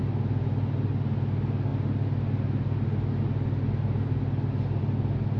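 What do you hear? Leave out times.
Steady low mechanical hum, like a running fan or motor, unchanging throughout with no other events.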